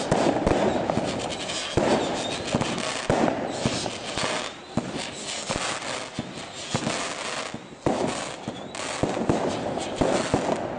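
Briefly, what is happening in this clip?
Aerial fireworks display: shells bursting one after another in a dense run of bangs and crackling.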